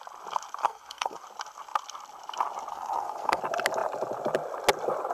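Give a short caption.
Muffled underwater noise heard through a camera's waterproof housing: water rushing and sloshing as a diver moves. Sharp knocks and clicks come throughout.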